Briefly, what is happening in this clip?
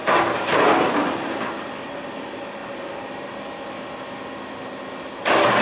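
Excavator bucket breaking into a large packed-snow sculpture.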